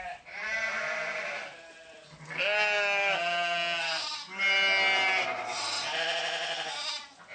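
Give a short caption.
Goats bleating: about eight long, wavering calls one after another.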